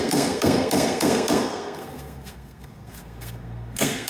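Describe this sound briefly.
Hammer striking a 3/8-inch socket extension held against the steel window channel at the top of a Ford Explorer door, bending the channel wider to fit thicker armored glass.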